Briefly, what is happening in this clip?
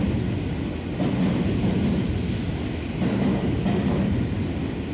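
683/681 series electric limited express train departing and rolling past at close range.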